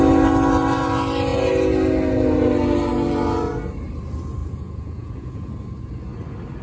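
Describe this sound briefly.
Nathan K5HL five-chime horn on a BNSF ET44C4 locomotive sounding the close of a grade-crossing signal: the tail of a long blast, a short blast.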